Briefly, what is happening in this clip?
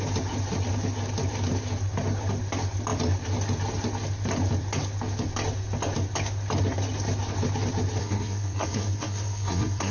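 Wooden spatula stirring thick gravy in a metal pan, with irregular scrapes and taps against the pan, over a steady low hum.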